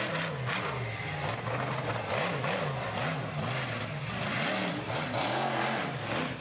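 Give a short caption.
Monster truck engines revving hard and loud, pitch repeatedly climbing and falling as the trucks throttle up and back off.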